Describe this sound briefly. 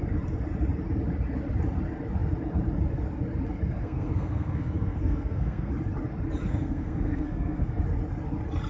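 Cabin noise of a jet airliner rolling on the ground, heard from a window seat: a steady low rumble of the engines and the wheels on the paved surface.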